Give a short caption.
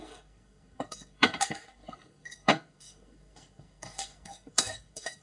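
Metal spoon scraping and knocking against a stainless steel saucepan as vegetables are spooned out onto a plate.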